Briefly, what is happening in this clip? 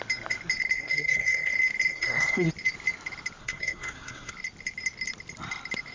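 Scattered sharp pops and crackles from a wood campfire, with rustling of a heavy sheepskin coat as a man lies down in it on the grass.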